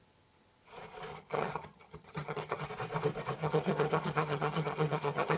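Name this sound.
saw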